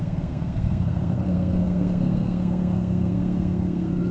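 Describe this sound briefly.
Kawasaki Ninja 250 FI parallel-twin engine running under way.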